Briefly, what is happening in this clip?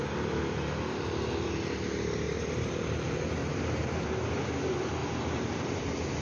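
Steady vehicle noise of busy traffic, with voices in the background.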